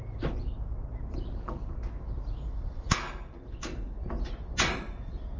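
A handful of sharp knocks and clacks, the loudest about two and a half seconds in, over a steady low rumble.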